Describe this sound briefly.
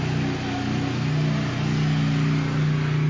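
A steady low mechanical hum, even and unbroken throughout, with a faint higher hiss above it.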